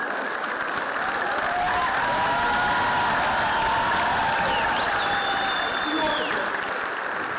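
Theatre audience applauding steadily, with a few voices calling out over the clapping around the middle.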